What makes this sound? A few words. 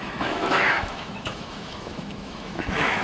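breathing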